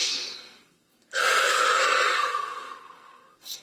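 A woman's deep breath: a short inhale through the nose at the start, then, after a brief pause, a longer and louder exhale through the mouth that fades out over about two seconds.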